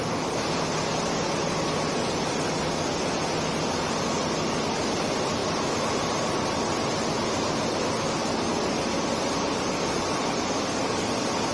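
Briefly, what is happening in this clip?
Ship's engine room din: the large diesel engines and surrounding machinery running, a loud, unchanging drone.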